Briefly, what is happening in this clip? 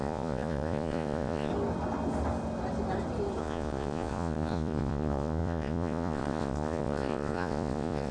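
Inside the passenger car of an SMRT C151 train running on elevated track: a continuous rumble of wheels on rail.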